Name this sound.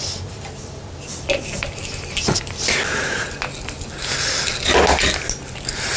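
propane torch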